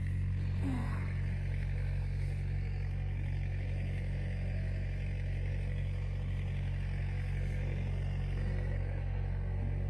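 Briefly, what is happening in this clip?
Tractor engine idling steadily at an unchanging speed.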